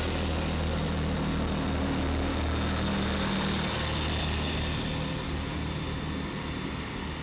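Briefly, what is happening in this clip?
Class 158 diesel multiple unit idling at the platform.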